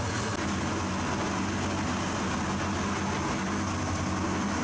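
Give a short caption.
Fishing boat's engine running steadily with a low hum and a noisy wash over it.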